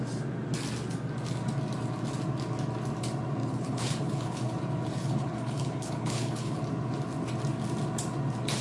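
Power AirFryer XL running its fan while preheating at 400°F: a steady hum with a whine that comes in about a second in. Scattered clicks and knocks sound over it.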